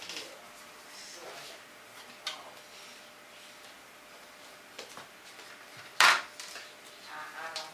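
Handling noise from a plastic Lite Brite board on a wooden desk: scattered light clicks and taps, with one sharp knock a little past five and a half seconds in as the board is set down.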